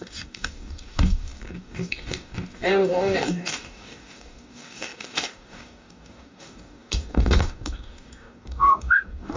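Trading cards and their plastic holders being handled, with scattered sharp clicks and rustles. A short wavering hum comes about two and a half seconds in, and a brief whistled tune of a few notes near the end.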